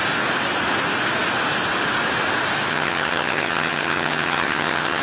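Heavy rain and muddy floodwater rushing down a road: a loud, steady rush of water that holds even throughout.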